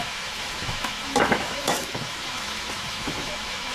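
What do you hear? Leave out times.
Metal bench scraper scraping diced onion across a cutting board and tipping it into a glass bowl.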